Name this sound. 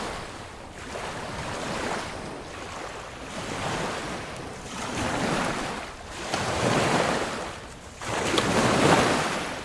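surf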